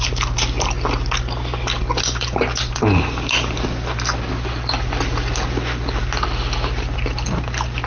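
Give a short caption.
Close-up mouth sounds of a person chewing and biting sauce-covered fried shrimp and fries: irregular wet smacks and crunchy clicks throughout.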